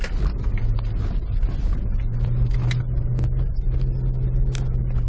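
Vehicle engine running steadily, heard from inside the cabin as it drives over rough ground. Frequent knocks and rattles sound over the drone, which settles into a steady note about halfway through.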